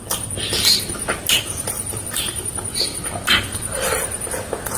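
Close-miked eating sounds of rice and chicken curry eaten by hand: wet chewing and lip smacks in an irregular string of sharp clicks, loudest about one and a half seconds in and again about three and a half seconds in.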